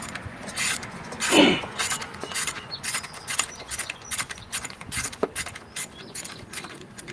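Small socket ratchet clicking in short irregular runs, a few clicks a second, as a 10 mm engine-cover bolt is backed out. There is one louder, brief sweeping sound about one and a half seconds in, and the clicks thin out near the end.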